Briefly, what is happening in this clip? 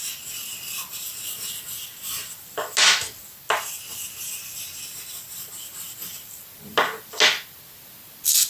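Oil pastel rubbing and scratching across paper in stretches of short strokes. Scattered sharp clicks and knocks come from the pastel sticks being handled.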